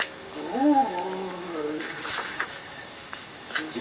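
A short pitched cry that rises and then falls, about a second in. Sharp clicks come just after the start and again near the end.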